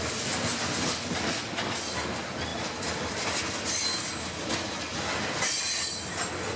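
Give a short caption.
Covered hopper cars of a freight train rolling past close by: a steady rumble and clatter of steel wheels on the rails.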